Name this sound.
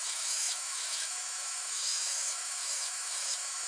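belt grinder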